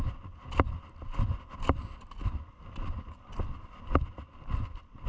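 Footsteps of a hiker walking on a loose gravel and stone mountain path, a crunching step about twice a second.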